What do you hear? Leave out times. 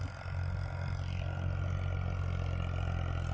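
Ghazi tractor's diesel engine running steadily under load while pulling a five-tine plough through the soil.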